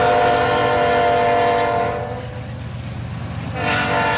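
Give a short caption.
CSX diesel freight locomotives rumbling past at close range.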